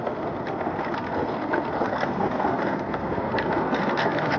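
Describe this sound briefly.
Electric skateboard rolling over rough asphalt: a steady rush of wheels on the road mixed with wind on the microphone, with scattered clicks and knocks from cracks and bumps.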